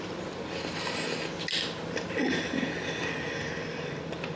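A person chewing a mouthful of food, faint, with a sharp wet mouth click a little under two seconds in and a softer mouth sound about half a second later.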